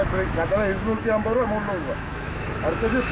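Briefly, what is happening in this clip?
Voices talking throughout, over a steady low rumble.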